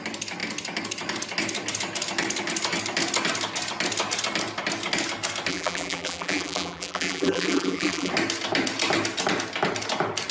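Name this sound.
mechanism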